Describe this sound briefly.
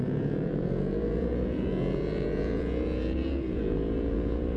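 Yamaha R25 sport bike's engine accelerating under the rider.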